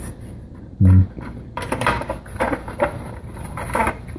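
Hard plastic clicking and knocking as the cab body shell of a Tamiya Heavy Dump RC truck is handled and pressed down onto its chassis, with a run of sharp clicks from about two seconds in. A brief low hum about a second in.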